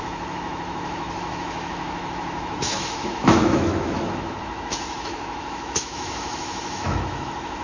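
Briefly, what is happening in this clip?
CNC wood lathe running, its motors humming steadily.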